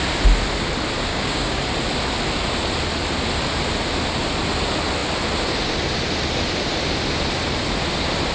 Wanli Dist. 萬里區, New Taipei City - Drainage channel
Drainage channels of the nuclear power plant, Sony PCM D50 + Soundman OKM II